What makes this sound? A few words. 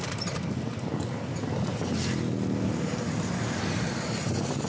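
vehicle engine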